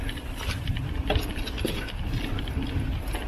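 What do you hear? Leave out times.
A bicycle rolling along a rough dirt track: a steady low rumble with light rattles and clicks.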